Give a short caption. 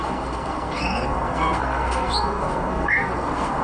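Caged pet birds chirping in short, scattered calls.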